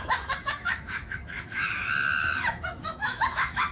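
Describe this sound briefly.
People laughing and shrieking, over a fast rattle of clicks.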